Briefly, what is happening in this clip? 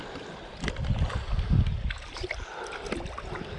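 Shallow small stream running over stones.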